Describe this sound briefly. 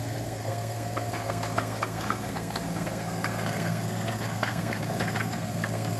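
A mini excavator's diesel engine running steadily, switching abruptly to stretches of a vibratory rammer pounding rapidly as it compacts trench fill.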